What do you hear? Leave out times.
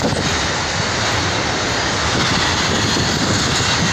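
Norfolk Southern double-stack intermodal train's container well cars rolling past: a steady, loud rumble of steel wheels on the rails.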